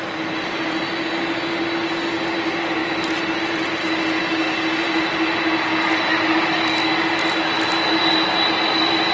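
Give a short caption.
Jet engines of a Boeing 747-400 running as the airliner rolls along the runway after landing: a steady mix of engine noise and whine with a strong low hum, without letting up.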